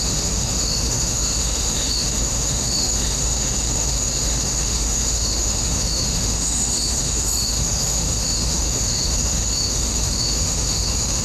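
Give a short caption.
Insects chirring steadily.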